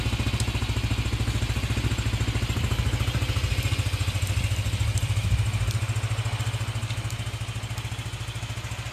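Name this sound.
scooter engine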